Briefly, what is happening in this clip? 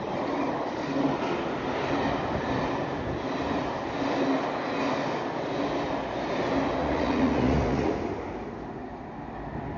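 Steam whistle of the Black Five steam locomotive.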